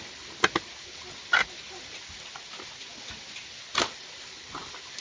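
A handful of short, irregularly spaced knocks and clicks, about six in all, the loudest about four seconds in, over a quiet background.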